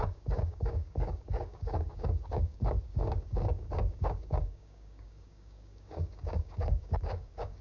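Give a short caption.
A hand scraper drawn in quick repeated strokes over the flesh side of a mink skin on a wooden stretching board, scraping off fat.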